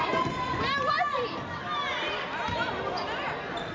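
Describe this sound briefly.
Basketball gym game sound: many spectators' voices and shouts over players' sneakers squeaking on the hardwood floor and a basketball bouncing as the teams run the court.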